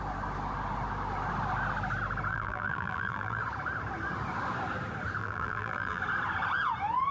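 Siren going up and down in pitch, turning into a fast warble, then swooping down and cutting off about seven seconds in. A low rumble of engines runs underneath.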